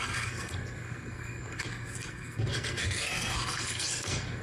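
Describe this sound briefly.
Thin glued wood strips being handled on a wooden tabletop.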